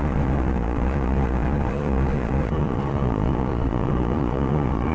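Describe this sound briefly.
Steady cabin noise of an Airbus A319-111 in flight: the CFM56 engines and airflow make a constant roar.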